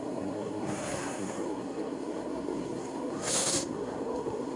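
AC arc welder's transformer humming steadily at idle, with no arc struck, its output running through a rectifier. A faint breathy noise comes about a second in, and a short, louder breathy burst about three and a half seconds in.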